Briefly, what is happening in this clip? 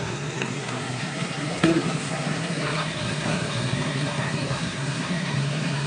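Two drag-racing vehicles, a car and a pickup truck, rumbling at the starting line.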